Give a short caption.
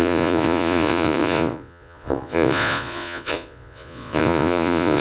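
Lionel U36C diesel's electric motor whirring on the bench with its shell off.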